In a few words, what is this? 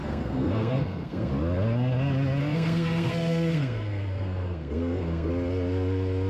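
dirt bike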